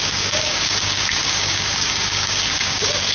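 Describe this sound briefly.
Chapli kababs shallow-frying in hot oil, a steady crackling sizzle with scattered pops.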